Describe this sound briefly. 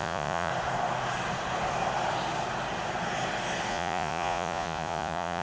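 Steady rushing hiss of gas venting at the launch pad, swelling and easing a little, over a faint steady low hum.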